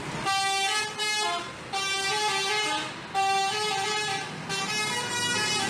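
Multi-tone 'telolet' bus air horn playing its tune: four loud blasts, each stepping through a few notes.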